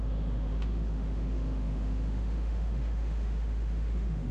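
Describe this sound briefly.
Excavator's diesel engine and hydraulics running steadily under load, heard from inside the cab, with scattered knocks and cracks as the bucket breaks and lifts sticks and mud from a beaver dam. Water rushes through the breach underneath.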